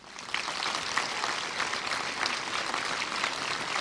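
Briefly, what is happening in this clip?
Audience applauding.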